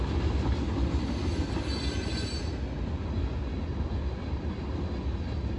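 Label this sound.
freight train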